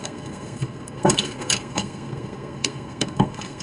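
Light clicks and clinks of the clear crystal-like pieces and small bulbs of a Christmas tree star being handled. A few sharper clicks stand out, the loudest about a second in and another near the end.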